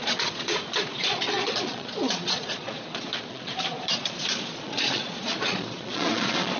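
Steel serving spoons and ladles clinking and scraping against steel pots as food is dished out, with many short sharp clicks and a louder noisy patch about six seconds in.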